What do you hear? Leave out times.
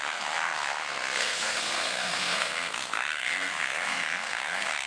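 Motocross bikes' engines revving hard as the riders race through a dirt corner, the pitch rising and falling as they throttle on and off one after another.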